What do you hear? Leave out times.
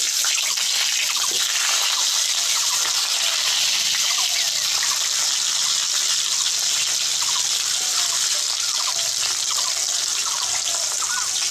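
Pieces of pointed gourd (potol) frying in hot mustard oil in a pan.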